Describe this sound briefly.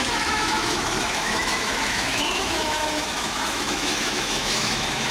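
Model railway trains running steadily on a large exhibition layout.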